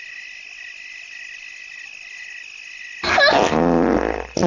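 Steady cricket chirping as a night-time background. About three seconds in, a loud croaky groan lasts about a second, and a short second burst comes near the end.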